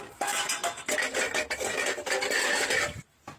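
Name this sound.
rice cooker pot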